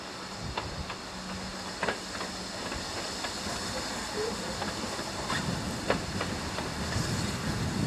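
GWR 5600 class 0-6-2T steam tank locomotive running light, with a steady hiss of steam that grows louder in the second half and several sharp clicks of its wheels over rail joints and pointwork.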